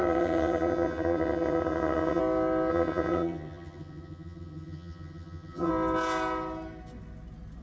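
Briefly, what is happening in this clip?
Diesel locomotive air horn sounding the grade-crossing warning as the train approaches: a long blast, a short one, another long one and a final short one, over the low rumble of the engine.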